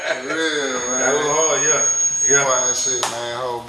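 Men's voices exclaiming in drawn-out, swooping calls, no clear words.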